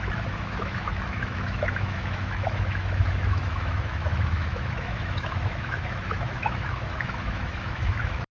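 Small stone waterfall of a backyard water feature splashing steadily over rocks, with scattered small drips and splashes. It cuts off suddenly about eight seconds in.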